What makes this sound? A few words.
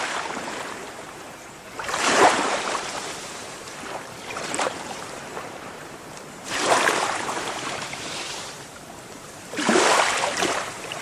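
water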